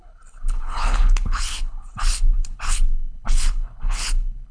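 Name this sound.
packaging scraping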